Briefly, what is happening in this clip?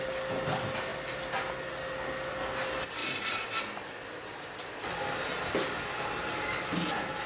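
Knives and a grinding wheel scraping and shaving frozen tuna: a harsh, continuous rasping broken by many sharp scrapes and knocks.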